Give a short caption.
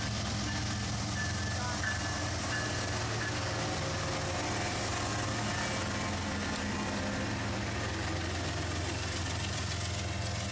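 Diesel-electric freight locomotives passing close by, their engines running under power with a loud, steady low drone.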